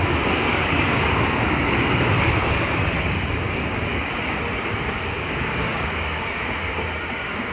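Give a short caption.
Diesel trains running through a station.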